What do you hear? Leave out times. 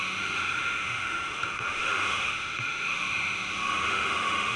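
Snowmobile engine running steadily under way through deep snow, heard from the rider's helmet.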